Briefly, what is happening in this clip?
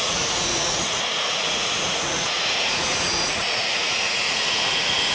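Corded angle grinder running steadily while grinding steel on an oil-tank pig roaster: a continuous high whine and grinding hiss that shifts slightly as the disc bears on the metal.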